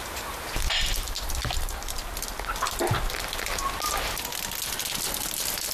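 Wood fire crackling: a dense run of small sharp pops and snaps that starts abruptly about half a second in, with a few louder snaps.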